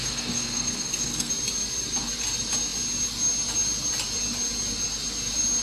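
Steady machine hum and hiss with a constant high-pitched whine, and a few faint clicks.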